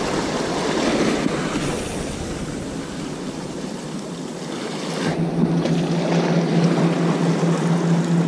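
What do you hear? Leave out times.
Sea waves washing against shore rocks, with wind.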